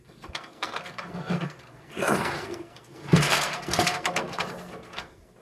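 Handling noise from the plastic box fan being moved and shifted: rustling and scraping, with a sharp knock about halfway through followed by a second or so of clattering and rubbing.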